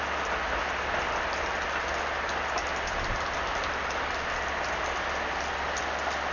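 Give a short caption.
Diesel railcars moving slowly through station tracks: a steady low engine rumble under an even hiss, with faint scattered ticks.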